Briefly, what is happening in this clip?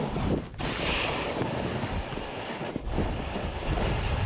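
Wind rushing over the camera microphone during a fast ski descent, a loud steady rush with skis running over firm, wind-rippled snow underneath.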